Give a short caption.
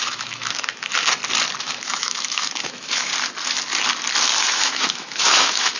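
Clear plastic wrapping crinkling and crackling as hands work it off a rolled diamond-painting canvas.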